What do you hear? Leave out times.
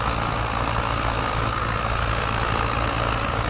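Weiti portable cordless tire inflator's small compressor running steadily, pumping air into a deflated motorcycle rear tyre set to stop at 33 PSI, with the pressure climbing past 15 PSI.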